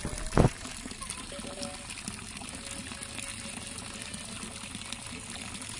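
Steady trickle of running water, with one sharp knock about half a second in.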